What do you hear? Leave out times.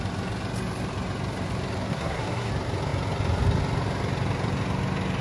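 A parked Mini Cooper Convertible's engine idling with a steady low hum.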